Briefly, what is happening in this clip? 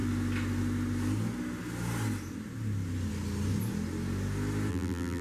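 A Honda Civic's four-cylinder engine just started and running, its pitch swinging up and down a few times as the throttle is worked.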